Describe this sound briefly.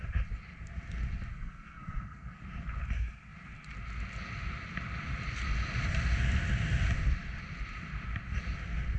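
Skis hissing through deep powder snow, with wind buffeting the microphone in a low rumble.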